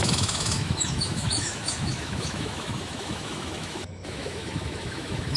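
Rustling and handling in leaf litter and undergrowth, with a quick run of short, high bird chirps between about a half and two seconds in. A steady high drone cuts out about half a second in and comes back near the end.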